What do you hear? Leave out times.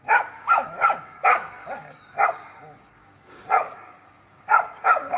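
A dog barking repeatedly: about a dozen short, sharp barks in runs of two to four, with pauses between the runs.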